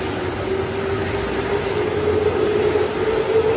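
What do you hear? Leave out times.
JR electric commuter train pulling out of the platform, its motor whine climbing steadily in pitch as it gathers speed, over the steady rumble of the cars rolling past.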